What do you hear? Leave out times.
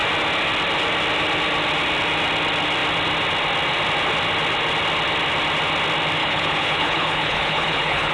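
Labrie Minimax garbage truck's engine running steadily at a constant speed.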